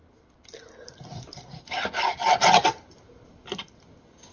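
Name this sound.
knife cutting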